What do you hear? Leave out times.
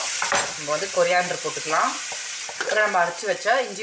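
A tomato masala sizzling in a nonstick frying pan as it is stirred with a wooden spatula.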